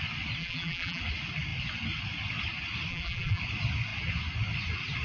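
Lake water lapping: a steady, even wash of noise with a low rumble underneath.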